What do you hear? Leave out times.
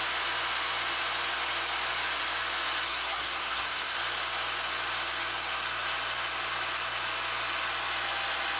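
Alexander Model 3A pantograph milling machine's spindle running steadily with a steady high whine, its 1/8-inch four-flute carbide end mill cutting a circular pocket through thin German silver sheet.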